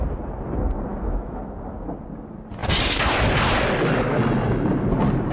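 Thunder rumbling, with a loud thunderclap cracking about two and a half seconds in and rolling on. Near the end a held pitched tone comes in over the rumble.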